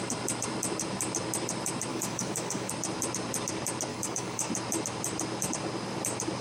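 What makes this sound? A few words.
mouse wheel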